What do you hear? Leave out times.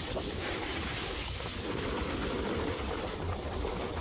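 Wind buffeting the microphone and a snowboard's edges scraping over groomed snow during a downhill run, with louder surges of scraping as it carves turns.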